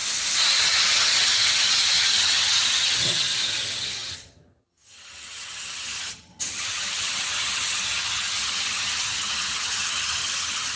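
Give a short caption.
Anest Iwata food spray guns spraying chocolate with compressed air: a steady hiss in several stretches, each cut off sharply.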